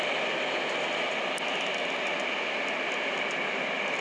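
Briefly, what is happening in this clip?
Tokyo Metro Namboku Line subway train running at a steady speed, heard from inside the car: a continuous rumble of wheels on rail with a steady hum running through it.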